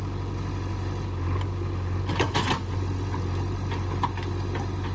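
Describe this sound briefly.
JCB 3DX backhoe loader's diesel engine running steadily as the machine works.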